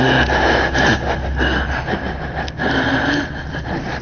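A person gasping and breathing hard in strained, uneven breaths, over a steady high tone and a low hum.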